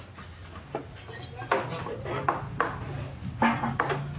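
Fishmonger's knife striking and scraping on a wooden chopping block as small trevally are cut into pieces: a handful of sharp, irregular knocks and metallic clinks, over a steady low hum.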